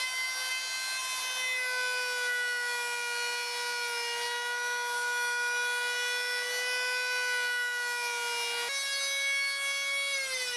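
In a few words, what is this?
router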